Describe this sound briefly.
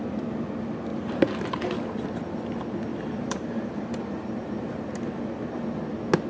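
A few sharp, light clicks of a toggle switch's friction washer and small hardware being handled and fitted against a generator's sheet-metal control panel, over a steady low room hum.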